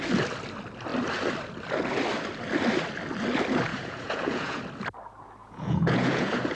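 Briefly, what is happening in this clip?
Water splashing and churning in repeated surges as great white sharks thrash at the surface.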